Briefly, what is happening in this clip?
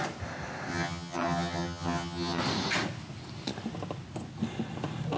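Handling noise: a series of sharp clicks and knocks, about five in all, over a low rustle.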